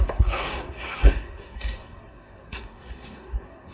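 Trading cards being handled at a table, sorted and set down onto a stack: a series of quick papery swishes and light taps.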